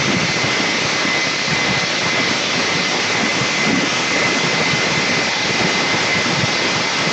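Handheld hair dryer running steadily, an even rush of air with a faint high whine.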